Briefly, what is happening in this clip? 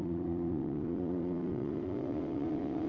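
Volkswagen Golf GTI Edition 35's turbocharged four-cylinder engine heard from inside the cabin under hard acceleration.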